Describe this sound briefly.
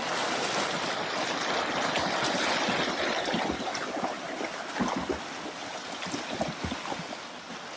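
A short, loud, high-pitched beep.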